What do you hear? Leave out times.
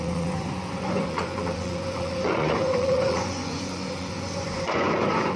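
Hydraulic crawler excavator's diesel engine running steadily with a low hum as the boom raises the loaded bucket.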